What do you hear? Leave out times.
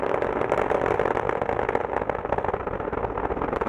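Space Shuttle launch noise from the two solid rocket boosters and three main engines, heard from about three miles away: a loud, continuous rumble shot through with rapid crackling.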